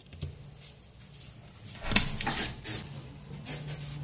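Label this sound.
clatter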